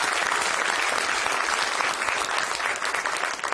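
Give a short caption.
Audience applauding.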